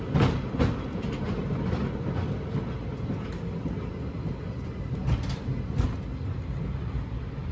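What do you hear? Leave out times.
San Francisco tram car running along its track: a steady rumble with rattles and clicks.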